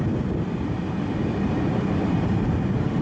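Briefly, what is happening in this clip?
Container freight train hauled by an ET22 six-axle electric locomotive passing close by: a loud, steady rumble and clatter of wagon wheels on the rails.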